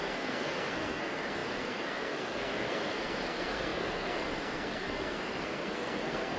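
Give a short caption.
Small waves washing onto a sandy beach: a continuous, even hiss of surf.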